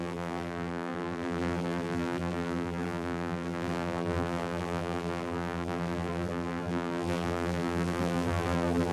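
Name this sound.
lake waves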